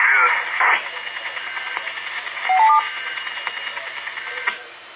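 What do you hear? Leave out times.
Voice traffic over a two-way radio, heard through a handheld radio's small speaker: thin, narrow-band voices in a few transmissions, with short gaps and clicks between them.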